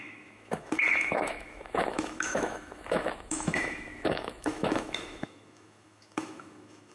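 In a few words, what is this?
whistling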